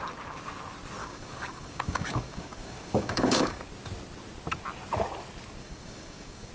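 A few sharp knocks, then about three seconds in a louder half-second scrape and rustle, then more knocks: a landing net being grabbed and handled in a bass boat while a hooked bass is brought in.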